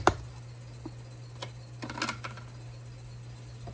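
A plastic clip-lock food storage container being handled: two sharp plastic clicks right at the start as its lid clasps snap, then a few lighter clicks and knocks about two seconds in.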